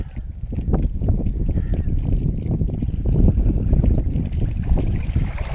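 Wind rumbling on the microphone, with shallow sea waves washing up on the sand.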